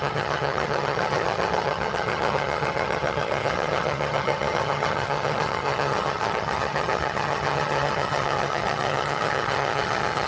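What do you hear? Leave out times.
Heavy construction machinery's diesel engine running steadily and loudly, with a fine even beat.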